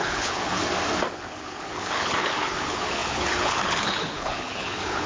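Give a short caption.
Plastic wheels of a baby walker rolling over a hard tiled floor, a steady rumble with a couple of knocks.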